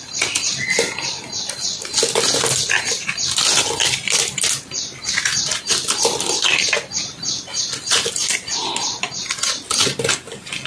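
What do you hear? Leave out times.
Snap-off utility knife blade scraping and carving a dry, crumbly ball of re-molded soap, a quick irregular run of crunchy scrapes with bits of soap crumbling off.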